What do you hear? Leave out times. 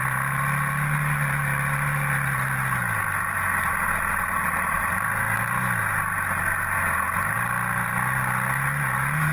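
Dirt bike engine running under way on a dirt trail, its pitch climbing and dropping again and again as the rider works the throttle and shifts, over a steady hiss.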